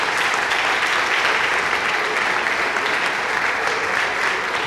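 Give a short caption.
Audience applauding steadily after a stand-up punchline.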